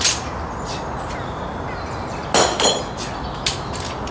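Sharp metallic clanks of steel scaffold clamps knocking against a magnet-fishing magnet, about four in all. The loudest comes about two and a half seconds in and rings briefly.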